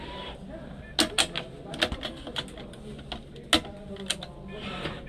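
Sharp, irregular clicks and knocks of a badminton stringing machine's mounting arms and clamps being handled and loosened, about a dozen in all, the loudest a pair about a second in and another about three and a half seconds in.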